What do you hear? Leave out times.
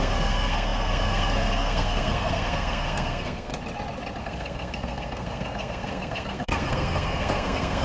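Komatsu D155A bulldozer's diesel engine running steadily while the machine works its tracks.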